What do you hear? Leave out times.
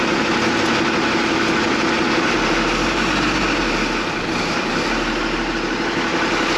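Pickup truck engine running at low speed while towing a car trailer loaded with a Ford Bronco, a steady hum.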